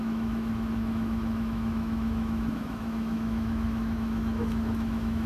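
A steady low electrical-sounding hum with a faint hiss underneath: constant background machine or room noise.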